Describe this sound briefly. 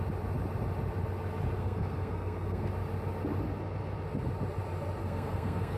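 Heavy truck's diesel engine running steadily, powering its hydraulic loader crane, with a few faint knocks now and then.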